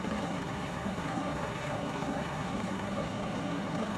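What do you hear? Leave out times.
John Deere 445 garden tractor's liquid-cooled V-twin engine running steadily under load, driving a 52-inch single-stage snowblower that is throwing snow.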